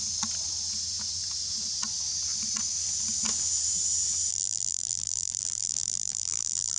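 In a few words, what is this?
insects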